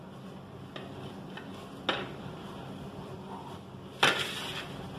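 A few light clicks and a knock on a stainless steel mixer jar as chopped coriander leaves are dropped in by hand, then a louder short clatter of steel kitchenware a little over four seconds in.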